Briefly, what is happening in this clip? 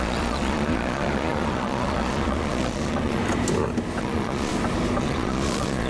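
Heavy goods vehicle's diesel engine running as the truck drives off, with steady road noise and a few knocks and rattles.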